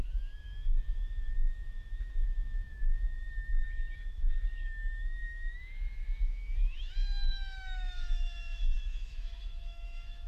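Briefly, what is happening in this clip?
Electric motor and propeller of a Stryker RC flying wing, run on a 4S lithium-polymer pack, whining in flight. The whine holds steady.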